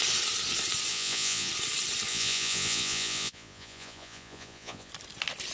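Sliced red onions sizzling loudly in hot oil in an aluminium pot over a wood fire. The sizzle cuts off suddenly about three and a half seconds in, leaving a quieter frying hiss with a few light clicks.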